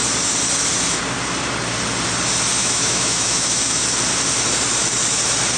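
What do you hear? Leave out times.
Gas cutting torch hissing steadily as it cuts through steel on the elevated rail structure.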